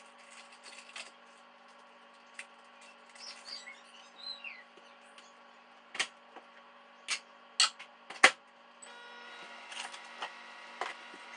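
Light clatter of kitchenware, then four sharp clacks about five and a half to eight and a half seconds in. After that, the over-the-range microwave starts up and runs with a steady hum.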